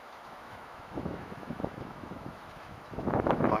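A man's voice briefly near the end, over wind rumbling on the microphone, with a few soft, indistinct sounds a second or so in.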